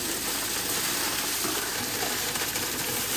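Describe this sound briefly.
Concrete pump running steadily while wet concrete pours from its hose into foundation formwork, a continuous rushing noise with a low machine hum beneath it.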